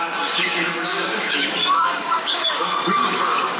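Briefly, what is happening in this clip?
Scattered shouts and calls from people around a college wrestling mat, overlapping and irregular, with no clear words.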